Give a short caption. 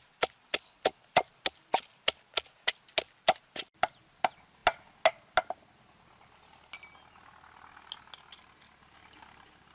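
Wooden pestle pounding garlic, green chilies and shallots in a clay mortar.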